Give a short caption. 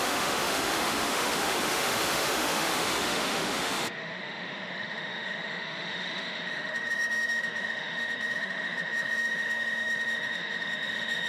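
F-16 fighter jet engine noise.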